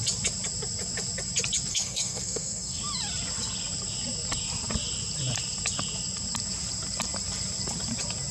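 Steady high-pitched insect drone, with a few sharp crackles of dry leaves, the loudest about one and a half seconds in as an infant macaque rolls about on the leaf litter.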